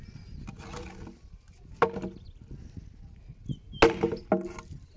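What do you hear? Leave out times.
Sledgehammer striking a wooden block on an ox-cart wheel, about five heavy, unevenly spaced blows, each a sharp thud with a brief ring.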